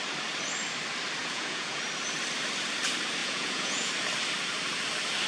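Steady hiss of forest ambience, with three faint short high chirps spaced about a second and a half apart and a single click about three seconds in.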